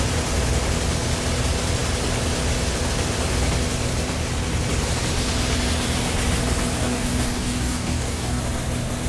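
Combine harvester running close by, its unloading auger emptying harvested beans into a hopper: a loud, steady drone with a constant hum.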